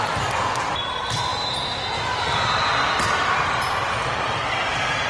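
Indoor volleyball match in a large, echoing gym: steady hall noise of spectators and players, with two sharp smacks of a volleyball being struck, about a second in and again about three seconds in.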